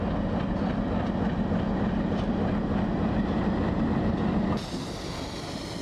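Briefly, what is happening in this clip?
Indian Railways WDM-2B diesel-electric locomotive running as it hauls the train past.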